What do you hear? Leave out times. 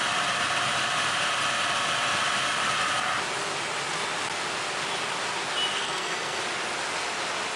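Gas-fired ladle preheater running: its centrifugal combustion-air blower and burner make a loud, steady rushing noise with a faint hum of steady tones.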